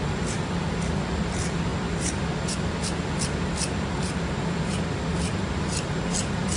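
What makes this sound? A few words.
comb scratching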